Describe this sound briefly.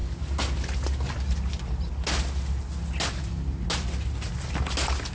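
Dry banana leaves crackling and snapping in about six sharp cracks as they are brushed through, over a steady low rumble.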